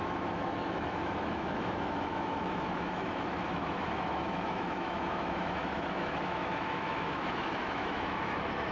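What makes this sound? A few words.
fire truck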